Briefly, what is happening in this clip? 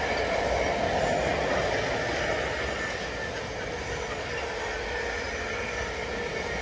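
Container freight train's wagons rolling over a river bridge: a steady rumble of steel wheels on rail with a faint, steady whine above it.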